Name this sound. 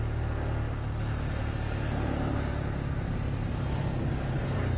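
ATV engine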